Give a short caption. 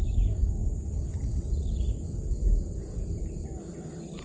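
Steady high-pitched insect buzzing.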